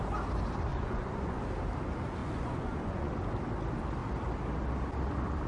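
Helicopter flying, a steady low rumble that drowns out the woodpecker's pecking.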